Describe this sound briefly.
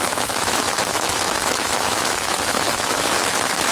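Steady rain falling on open water: a dense, even hiss of countless drops striking the surface.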